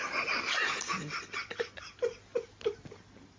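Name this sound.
laughter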